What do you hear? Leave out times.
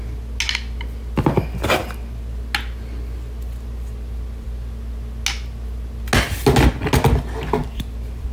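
Scattered clicks, taps and plastic crinkling as brass quick-connect fittings and a plastic extension wand section are handled and fitted together over a plastic packaging bag, with a steady low hum underneath.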